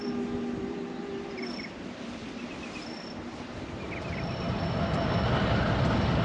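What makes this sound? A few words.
freight train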